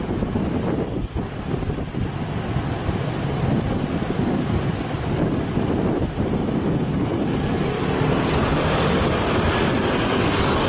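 Light rail tram approaching along the track, its running noise growing louder from about seven seconds in, over a steady background of city traffic.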